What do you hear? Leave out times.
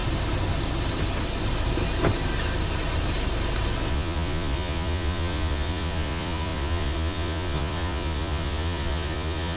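Steady low vehicle rumble heard from inside a car.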